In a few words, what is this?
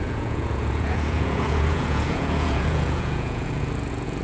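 motor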